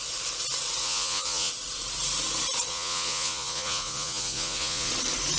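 Chicken, onion and ginger sizzling in a hot glass pot just after a splash of water is added to keep it from drying out, while a spatula stirs the pieces. A few sharp clicks come from the spatula against the glass.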